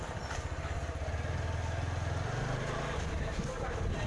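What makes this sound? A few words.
motorcycle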